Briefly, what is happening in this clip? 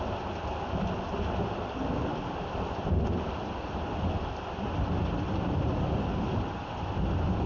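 Steady heavy rain.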